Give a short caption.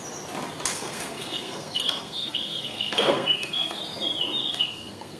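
Plastic scooter body panels being handled and fitted, with scattered light knocks and clicks.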